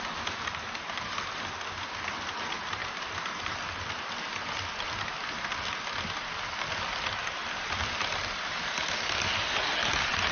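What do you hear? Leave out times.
HO scale model trains running on KATO Unitrack: a steady metallic rattle and hiss of wheels over the rails.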